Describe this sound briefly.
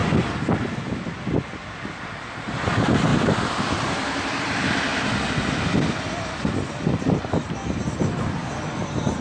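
Road noise of a car driving along a highway.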